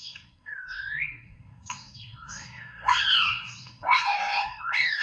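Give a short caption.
Indian ringneck parakeet calling.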